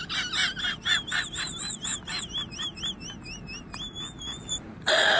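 Rapid high-pitched warbling chirps, about four or five a second, wavering up and down in pitch; near the end they stop and a short loud burst of noise follows.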